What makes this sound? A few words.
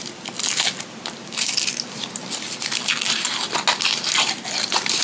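foil wrapper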